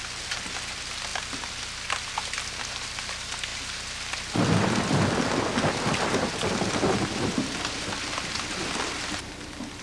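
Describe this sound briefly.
Steady rain hiss with scattered light clicks.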